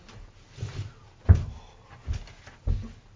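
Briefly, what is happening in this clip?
A string of household knocks and thuds: a door shutting, footsteps along a hallway and a school bag set down on the floor.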